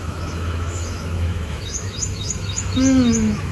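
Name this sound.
human hum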